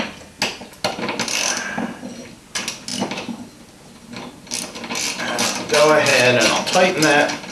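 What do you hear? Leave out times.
Hand socket ratchet clicking in runs of quick strokes as a lag screw is driven through a bracket plate into a wooden wall block.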